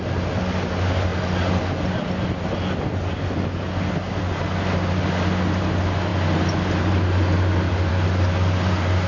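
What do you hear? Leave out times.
Auto rickshaw engine running steadily through a hole-riddled exhaust, a loud low growl echoing off the tunnel walls.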